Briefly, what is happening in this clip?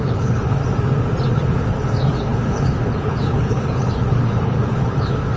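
A steady low hum, with small birds giving many short, high chirps scattered throughout.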